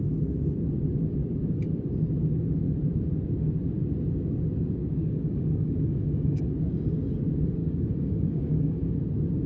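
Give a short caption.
Steady low rumble of airliner cabin noise in cruise, engines and airflow heard from a window seat inside the cabin, with a few faint ticks over it.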